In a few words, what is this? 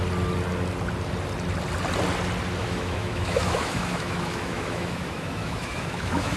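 waves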